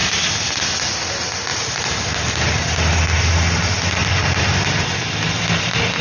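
Brothers Fireworks Crowning Glory handheld fountain burning: a steady hiss with frequent sharp crackles and pops from the spraying sparks. A low rumble swells underneath about halfway through.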